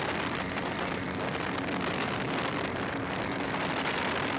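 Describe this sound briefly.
650cc two-stroke jet ski engine running a small boat under way, its note steady over rushing water and wind noise.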